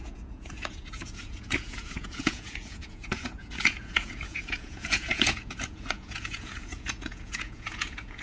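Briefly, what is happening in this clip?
Hands handling cardboard packaging and a smartwatch: scattered rustles, scrapes and light clicks.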